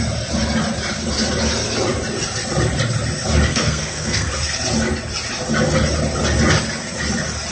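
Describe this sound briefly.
Electric onion slicing machine running: a steady rushing mechanical noise with a few faint clicks as it cuts onions into rings.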